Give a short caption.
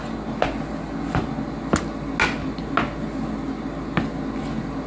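Wooden spoon knocking and scraping against a bowl while turning raw chicken pieces in a wet marinade: about a dozen sharp clicks at irregular spacing.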